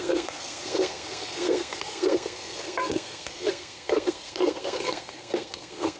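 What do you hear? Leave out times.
A ladle stirring and scraping thick onion-tomato masala gravy, with water just added, around an aluminium pot.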